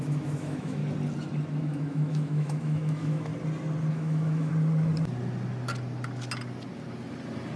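A machine running with a steady hum that drops to a lower pitch about two-thirds of the way through, followed by a few sharp clicks.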